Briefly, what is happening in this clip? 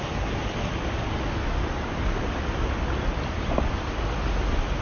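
Shallow rocky stream running over stones, a steady rushing hiss, with wind buffeting the microphone in low gusts.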